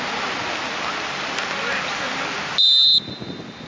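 A short, sharp referee's whistle blast near the end, the loudest sound here, coming after a stretch of outdoor pitch ambience with faint voices.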